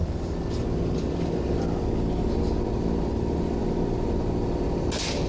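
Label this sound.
train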